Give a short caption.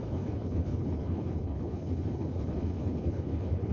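Steady cabin noise of a Bombardier CRJ900 regional jet in flight: the low, even drone of its engines and the airflow, heard from inside the cabin.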